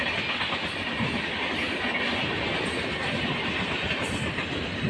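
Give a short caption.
Electric suburban multiple-unit train passing close by, its wheels on the rails making a steady, dense rumble and clatter. A train horn note cuts off just as it begins.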